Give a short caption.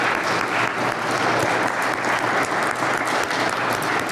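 Audience applauding: a dense spread of hand clapping with a few sharper, louder claps standing out.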